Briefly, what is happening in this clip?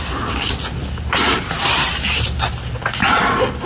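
Paper pages of a thick book being turned by hand: a few faint swishes and rustles as each page is lifted and laid over.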